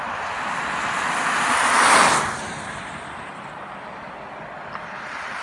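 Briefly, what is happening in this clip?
Road traffic.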